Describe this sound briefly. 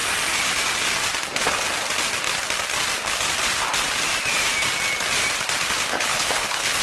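New Year's Eve fireworks: a dense, continuous crackling of firecrackers and batteries.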